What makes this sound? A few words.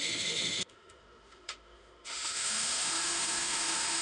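wood lathe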